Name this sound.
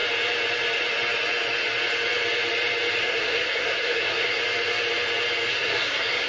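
milling machine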